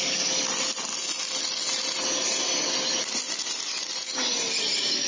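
Electric stick (arc) welder crackling steadily as a joint on a motorcycle frame is welded, repairing a part that had broken.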